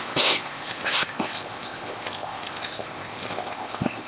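Close mouth sounds of people eating: two short, sharp hissing sounds within the first second and a half, then soft chewing with small scattered clicks.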